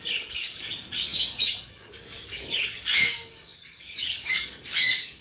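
A flock of budgerigars chattering and squawking, short high calls one after another, with three louder squawks in the second half.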